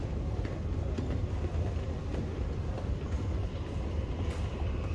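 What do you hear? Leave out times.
Dubai Metro train running, heard from inside the car: a steady low rumble with a few clicks from the wheels and track.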